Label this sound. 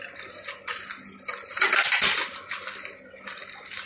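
plastic wrap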